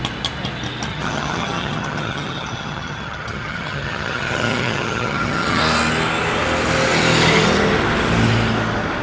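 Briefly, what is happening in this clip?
Busy street traffic.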